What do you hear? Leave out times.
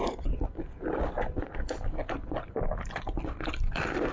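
Close-miked biting and chewing of large steamed meat dumplings, with a steady run of small mouth clicks and smacks and a few louder mouth sounds.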